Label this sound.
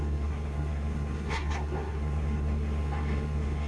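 bus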